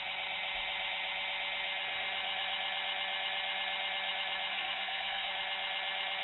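Kitchen mixer's brushed motor running steadily on about 19 volts DC from a transformer and bridge rectifier, its field coil wired in parallel with the brushes, with the gear train turning. A steady whine with a fast flutter.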